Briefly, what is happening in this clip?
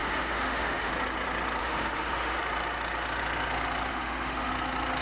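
John Deere 410G backhoe's diesel engine idling steadily.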